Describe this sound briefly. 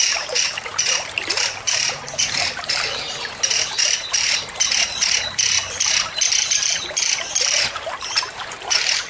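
Female pelatuk sampit, a caged woodpecker, giving a long string of short, sharp, high call notes in quick succession.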